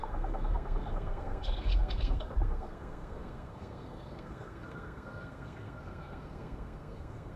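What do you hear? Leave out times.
Small birds chirping and singing over a low, uneven outdoor rumble.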